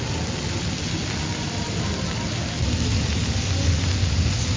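Beef slices and rice sizzling loudly on a hot cast-iron plate, a dense steady hiss that cuts off suddenly near the end.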